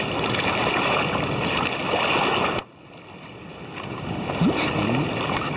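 Wind rushing over the microphone with water lapping and splashing at the bank. The noise cuts off suddenly about three seconds in, then slowly picks up again.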